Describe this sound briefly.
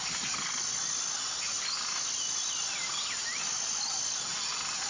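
Assorted bird calls and chirps over a steady, high-pitched insect chorus, with short rapid trills recurring.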